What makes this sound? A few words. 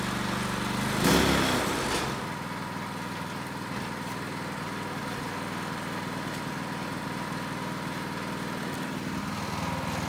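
small engine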